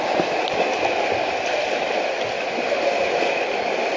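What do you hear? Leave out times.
Water splashing and churning from swimmers doing front crawl.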